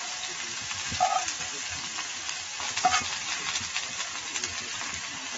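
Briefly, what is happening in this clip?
Two sharp knocks.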